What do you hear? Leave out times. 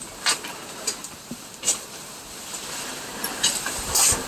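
Footsteps and rubbing, scraping noises on a wooden floor.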